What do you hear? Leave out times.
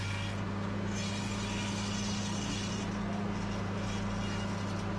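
Stationary engine and circular sawmill running steadily without cutting, a constant low hum, while a sawn wooden slab is dragged off the carriage.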